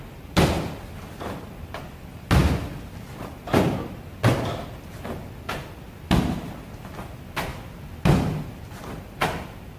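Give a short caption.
Medicine ball repeatedly thrown against a wall.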